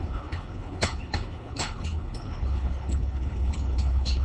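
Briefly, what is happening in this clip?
Steel hydraulic-breaker parts clinking and tapping against each other as they are handled, a scattering of sharp metallic clicks.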